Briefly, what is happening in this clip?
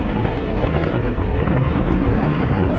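Wind rushing over the microphone during paraglider flight: a steady, loud buffeting noise.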